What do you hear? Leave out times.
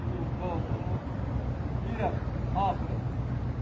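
Steady low engine hum of road traffic, with a few short, faint voices between.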